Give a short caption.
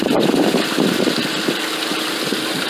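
Water gushing from a hose's metal end tube onto a slotted metal drain grate, splashing steadily.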